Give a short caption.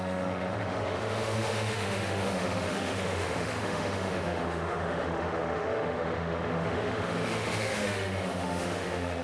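Kawasaki Ninja 300 race motorcycles, small parallel twins, run at high revs down the straight.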